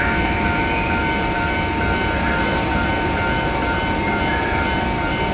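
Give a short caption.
Electric train standing at a station platform, its onboard equipment giving a steady hum with several constant whining tones over a low rumble.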